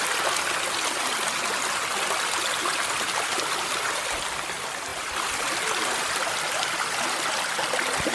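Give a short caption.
Mountain stream running over rocks: a steady, even rush of water that holds constant.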